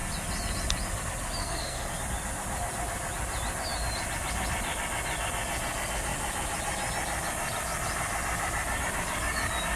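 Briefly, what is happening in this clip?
A G-scale garden model train running past on its track.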